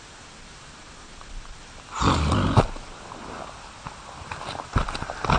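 Handling and rustling noise over a faint steady hiss: a short burst of rustling with a couple of sharp clicks a little over two seconds in, then a low rumble building near the end.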